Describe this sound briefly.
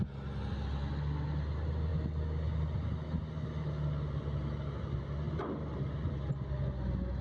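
Heavy diesel engines running steadily: a Kobelco hydraulic excavator working as it loads soil into a dump truck, with the truck's engine idling alongside. A few short knocks are scattered through it.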